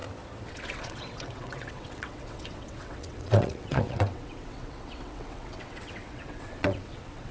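A scalded turkey is being hand-plucked over a metal bowl of hot water: wet feathers are pulled off and shaken, and water trickles and drips. There are three loud splashes in quick succession about three seconds in, and another one near the end.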